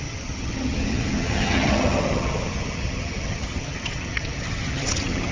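A motor vehicle passing on a nearby road: a steady engine hum that swells about one and a half seconds in and then fades, over a low steady rumble.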